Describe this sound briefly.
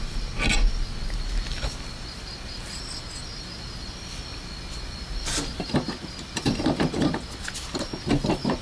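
Screwdriver backing screws out of a cast iron mechanical coin bank: a run of quick, grating ticks as a screw turns, short scraping stretches, and scattered clinks and knocks of small metal parts handled and set down on a wooden bench.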